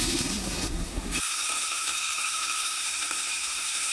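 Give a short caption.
Handheld electric rug-tufting gun running as it punches yarn into the backing cloth.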